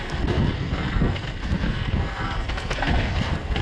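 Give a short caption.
Downhill mountain bike ridden fast over rough ground: wind buffeting the camera microphone, with a constant clatter of knocks and thumps from tyres, chain and frame over the bumps.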